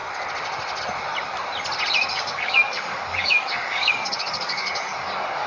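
Asian pied starlings calling at the nest: several short chirps that drop in pitch, and two quick rattling trains of ticks, over a steady background hiss.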